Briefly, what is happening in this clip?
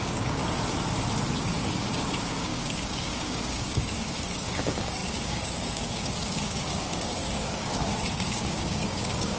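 Soapy kitchen sponge scrubbing the wet surface and edges of an acrylic-painted canvas, a steady wet rubbing with water dripping. A few small knocks along the way.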